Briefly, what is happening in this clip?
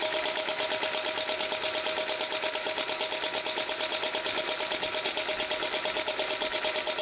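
Homemade Stirling engine with a copper-pipe piston and heavy iron flywheel, running with a fast, even mechanical clatter.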